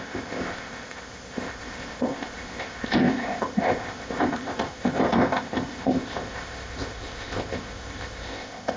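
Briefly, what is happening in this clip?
Bench chisel paring wood out of a lock mortise by hand: a run of short, irregular scraping cuts and clicks.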